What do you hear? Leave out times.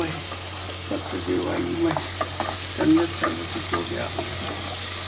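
Chopped onion and cumin seeds sizzling in hot oil in an open aluminium pressure cooker, with a spatula stirring and scraping against the pot at irregular moments. A man's low voice quietly chants mantras over it in short phrases.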